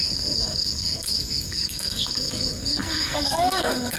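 Steady high-pitched chorus of insects such as crickets, with a faint voice near the end.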